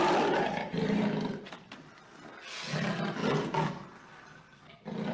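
Big cat roaring: a series of four rough roars, each about a second long, with short quieter gaps between them.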